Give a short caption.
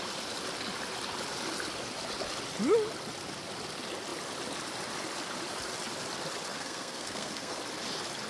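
Shallow stream running steadily over stones and a rocky bed.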